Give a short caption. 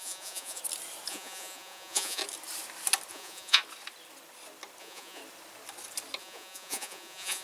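Scattered small plastic clicks and rustles as wiring-harness connectors are squeezed and pulled off and the wires are handled.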